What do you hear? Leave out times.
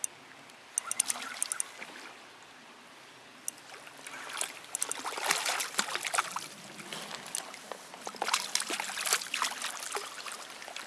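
Water trickling and splashing in short bursts.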